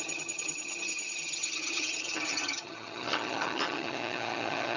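Drill press with its bit cutting through a steel pipe, making a steady high-pitched squeal that stops about three seconds in as the hole is drilled through. The motor keeps humming, with a few light clicks and scrapes after the squeal stops.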